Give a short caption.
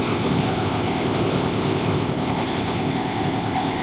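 Turbocharged Mahindra Arjun Novo 605 tractor's diesel engine running steadily under load while driving a Vishwakarma-741 straw reaper through its PTO, the reaper's drum and blower adding a dense, even whir over the engine's low drone.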